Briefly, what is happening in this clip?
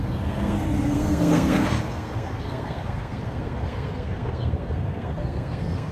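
Hubsan H501S quadcopter's brushless motors and propellers humming faintly at a distance, the pitch wavering as the throttle changes, over steady outdoor background noise.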